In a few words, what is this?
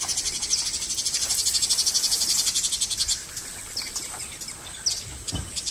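insects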